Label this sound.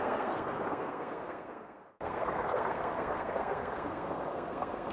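river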